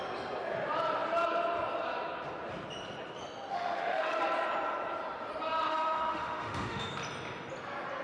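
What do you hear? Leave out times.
Indoor futsal play in a sports hall: the ball being kicked and bouncing on the hard court floor, with players shouting, all echoing in the large room.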